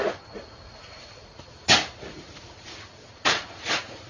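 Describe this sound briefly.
Footsteps and scuffs on bare dirt and grass, a handful of short irregular scrapes.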